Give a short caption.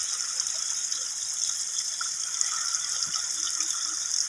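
River water flowing past the bank as a steady rushing hiss.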